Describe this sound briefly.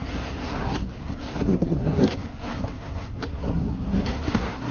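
Nylon fabric of an Army compression stuff sack rustling and its webbing straps rubbing as the packed sack is cinched and handled.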